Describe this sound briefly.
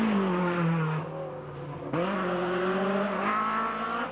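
Rally car engine coming off the revs as it slows for a hairpin.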